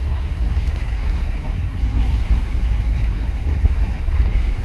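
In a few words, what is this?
wind noise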